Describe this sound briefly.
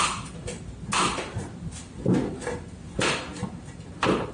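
An IKEA LACK table leg being screwed into the tabletop by hand.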